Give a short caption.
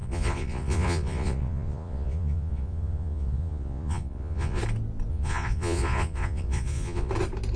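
Small metal Allen keys from an inch-size set clinking and rattling as they are picked through and tried in the hex socket on top of a coilover damper shaft, in irregular clusters of light clinks. A steady low hum runs underneath.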